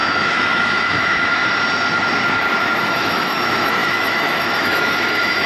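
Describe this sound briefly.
Boeing 747SP's four jet engines whining steadily at taxi power, several high whistling tones held throughout.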